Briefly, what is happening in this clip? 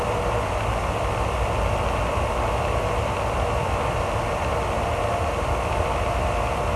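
A steady mechanical hum with a low rumble, like an engine or motor running without change.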